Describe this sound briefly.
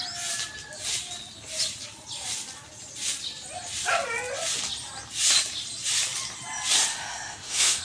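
Stick broom sweeping a dry dirt yard.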